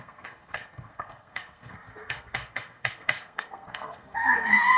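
Kitchen knife chopping garlic on a cutting board, quick taps about three a second. About four seconds in, a rooster crows loudly, one long call that carries on past the end.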